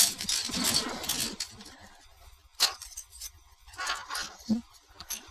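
Plastic model-kit runners (sprues) clattering against each other as one is handled and laid onto a stack of runners: a sudden rattle about a second and a half long, then a few light plastic clicks.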